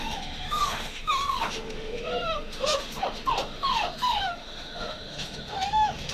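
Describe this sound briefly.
Chocolate Labrador puppies, about seven weeks old, whimpering and yipping in a quick string of short cries, each falling in pitch.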